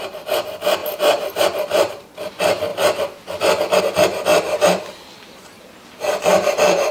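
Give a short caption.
Coping saw cutting through wood in quick back-and-forth strokes, removing the waste between dovetail tails.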